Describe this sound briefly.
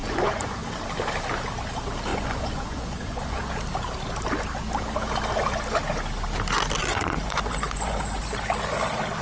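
Small waves lapping at a lakeshore.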